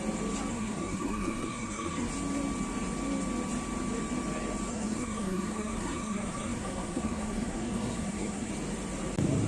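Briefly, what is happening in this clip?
Steady machine hum with a thin, constant high whine: the running equipment of an aquarium shop, such as air pumps and fans.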